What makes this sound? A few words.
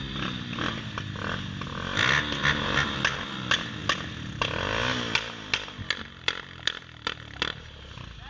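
motorcycle engine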